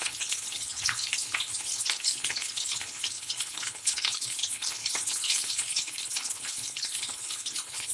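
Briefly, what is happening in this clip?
Aloo chops (potato chops) shallow-frying in hot oil: a dense sizzle thick with fine crackles.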